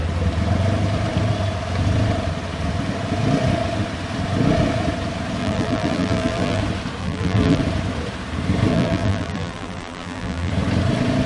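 Polaris RZR S4 1000 side-by-side engine revving in repeated bursts, its wheels churning the water as it tries to climb off a rock it is hung up on in a riverbed.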